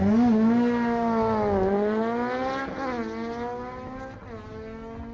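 A BMW 335i and a Škoda 1000 MB with a rear-mounted 2-litre Honda S2000 engine accelerating hard away from a drag-race start. The engine note climbs and drops back at each of several upshifts and fades as the cars pull away down the strip.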